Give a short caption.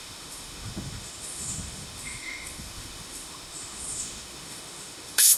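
A mink crunching hard dry food.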